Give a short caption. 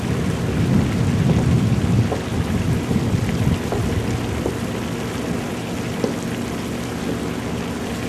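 Wind buffeting the camcorder microphone as a steady rumbling hiss.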